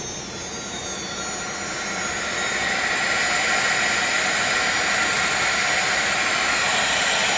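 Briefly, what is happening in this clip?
Engraving spindle of a CNC wood lathe starting its automatic run: a click.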